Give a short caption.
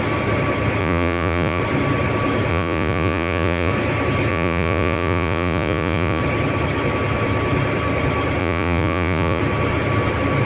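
Steady low drone of a large ship's engines.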